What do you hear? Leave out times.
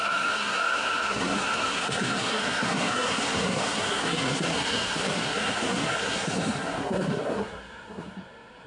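Munich S-Bahn class 423 electric multiple unit accelerating out of the station, its electric traction drive whining in several tones that rise steadily in pitch as it grows louder. As it passes close by.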